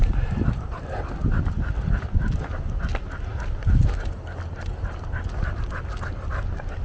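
A dog panting during a walk, with footsteps on pavement and a low rumble, and a small thump about three and a half seconds in.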